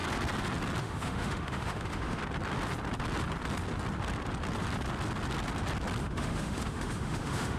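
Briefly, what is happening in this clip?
A Sri Lanka Railways M8 diesel-electric train running at speed.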